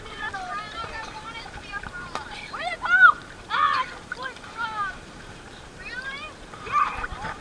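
Young children's high voices calling out and squealing, with water splashing. The loudest is a short high squeal about three seconds in.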